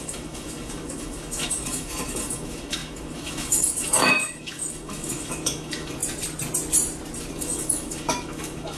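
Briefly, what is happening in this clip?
Metal fork clinking and scraping against a ceramic bowl of salad, along with chewing and mouth sounds, in short scattered clicks.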